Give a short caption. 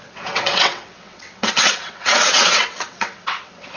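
Metal cutlery clicking and scraping on aluminum foil and a pan while tender cooked ribs are pulled apart.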